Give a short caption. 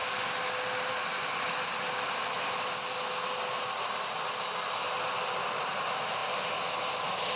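Bombardier Global Express business jet's twin Rolls-Royce BR710 turbofans running at taxi power: a loud, steady rushing whine with high whistling tones.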